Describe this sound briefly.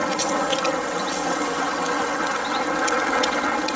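LMS Royal Scot class 4-6-0 No. 46115 "Scots Guardsman" working hard in the distance, its exhaust a steady far-off roar. A few faint high chirps come now and then.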